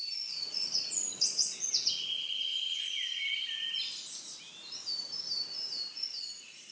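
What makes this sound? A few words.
birds and surf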